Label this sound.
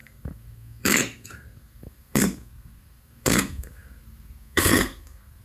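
fart sound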